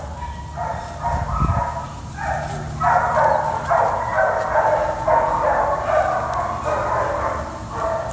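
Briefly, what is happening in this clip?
Many dogs barking at once, overlapping almost without pause.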